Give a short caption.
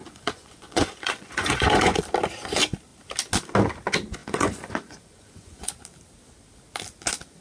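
Packaging of a Pokémon TCG Garchomp-EX collection box being torn open and pulled apart: irregular rips, plastic crinkles and clicks.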